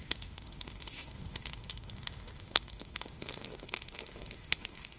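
Small wood campfire crackling: irregular sharp pops and snaps over a low rumble.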